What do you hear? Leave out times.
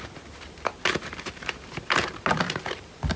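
Oracle cards being handled on a table: a few light, scattered taps and rustles.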